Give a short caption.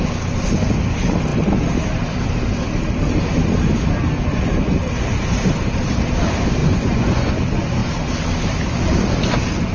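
Steady drone of a boat's engine under wind buffeting the microphone, with choppy river water washing past.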